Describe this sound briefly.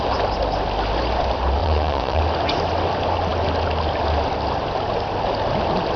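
Shallow river running over a cobble bed: a steady, fairly faint rush of flowing water.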